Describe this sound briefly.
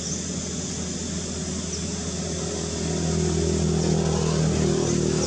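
A motor vehicle drives past.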